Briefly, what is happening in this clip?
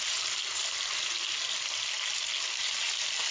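Spice-marinated fish pieces shallow-frying in oil in a pan, sizzling steadily with fine crackles.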